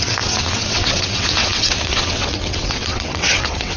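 Wooden spinning top spinning on gritty dirt, its tip scratching the ground with scattered small ticks and crackles.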